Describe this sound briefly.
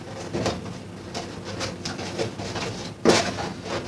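Stiff paper cylinder being hand-stitched with needle and thread: small crackles and rustles of the card as it is handled and pierced.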